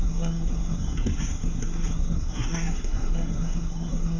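A crow pecking dry food from a stainless steel bowl: a few sharp, scattered clicks of its bill on the metal and on the kibble, over a steady low background rumble.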